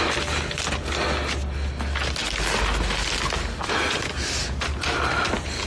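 Paper notebook pages being leafed through and handled, a run of irregular crisp rustles and crackles, over a faint steady low hum.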